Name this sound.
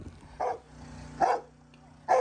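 dog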